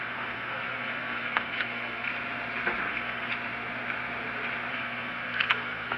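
Steady room hum of a breakfast room with scattered light clicks and taps, the clink of serving utensils and dishes at the buffet.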